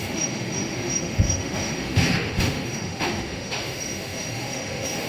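PP woven bag cutting and sewing machine running: steady mechanical clatter with a high, regularly pulsing whine and several sharp knocks.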